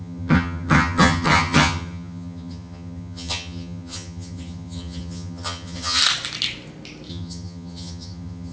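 An eggshell being cracked: five sharp raps in quick succession about half a second in, then, a few seconds later, a crackling as the shell is broken open, with a few faint taps after.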